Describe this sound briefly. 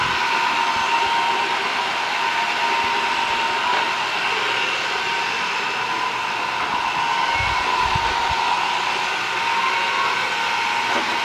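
Roomba robotic vacuum cleaner running, a steady whirring of its vacuum motor and brushes with a high whine over it.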